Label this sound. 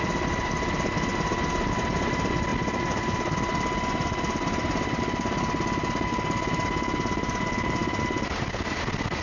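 helicopter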